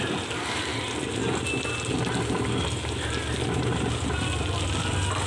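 Egg and bread frying in butter in a frying pan: a steady, soft sizzle with faint crackles.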